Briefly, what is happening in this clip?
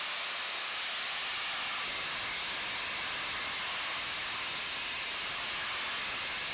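Union Pacific No. 844, a 4-8-4 steam locomotive, hisses loudly as steam blows from its open cylinder cocks while it gets under way.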